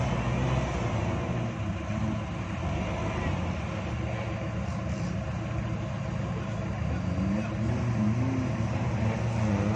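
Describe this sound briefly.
Small four-wheel-drive Suzuki Jimny engines working on a steep dirt climb. The revs rise and fall as the drivers throttle up.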